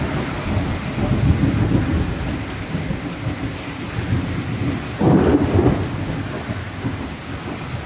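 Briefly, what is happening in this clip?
Thunderstorm: heavy rain falling steadily on the trees while thunder rumbles low throughout.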